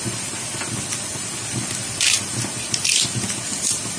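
Kitchen scissors snipping green chillies: three short snips a little under a second apart, starting about halfway in, the first the loudest.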